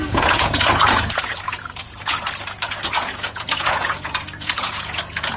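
Water splashing and sloshing in a metal basin as peeled bamboo shoots are rinsed by hand, with a louder splash about half a second in, then a run of short splashes and drips as a shoot is lifted out of the water.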